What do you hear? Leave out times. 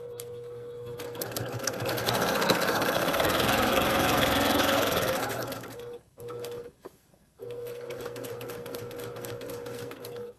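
Brother PQ1500SL straight-stitch sewing machine stitching during free-motion quilting.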